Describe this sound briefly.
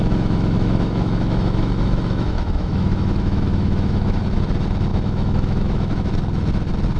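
A vehicle driving at a steady speed: a continuous low engine hum with road and wind noise.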